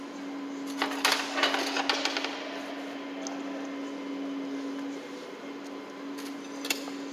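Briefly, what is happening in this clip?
A steady machine hum.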